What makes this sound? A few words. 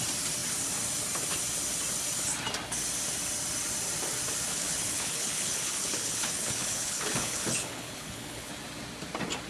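compressed air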